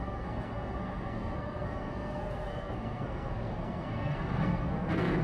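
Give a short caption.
A JR East E233-1000 series electric train car with a Mitsubishi IGBT-VVVF drive running between stations, heard from inside the car.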